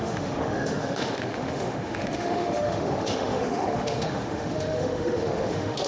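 Steady background rush with scattered light clicks and faint distant voices.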